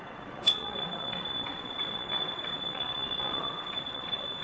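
Small round DC buzzer powered by a 9 V battery, switched on with a click about half a second in and then sounding one steady, high-pitched tone.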